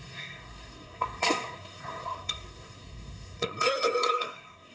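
Metal mesh sieve clinking against a glass mixing bowl while tapioca starch is sifted: one sharp clink about a second in, then a quick run of ringing clinks about three and a half seconds in.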